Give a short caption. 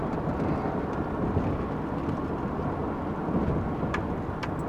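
Steady road and wind noise inside a car cruising at highway speed, about 65 mph, with a few faint clicks.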